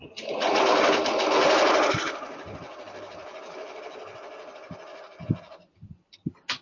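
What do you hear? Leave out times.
Electric sewing machine stitching.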